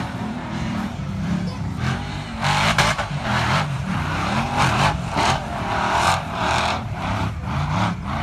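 Off-road race buggy engine revving hard in repeated surges, its pitch climbing and falling about once or twice a second as the buggy claws up a steep dirt hill.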